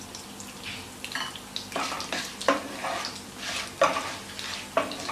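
Hot oil sizzling as dried red chillies, chana dal and urad dal fry for a South Indian tempering, with a wooden spatula stirring and scraping the nonstick kadai in several strokes from about two seconds in.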